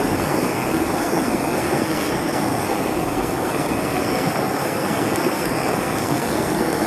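Handheld gas torch flame burning steadily as it chars the surface of a cedar board, an even rushing hiss with a few faint ticks.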